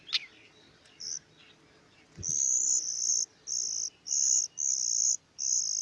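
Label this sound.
nestling birds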